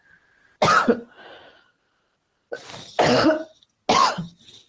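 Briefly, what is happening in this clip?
A woman coughing several times, in short separate coughs with pauses between them.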